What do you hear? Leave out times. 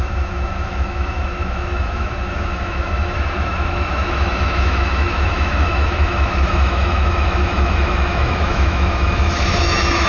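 Freight train of tank cars rolling past with wheel and rail noise and some high wheel squeal.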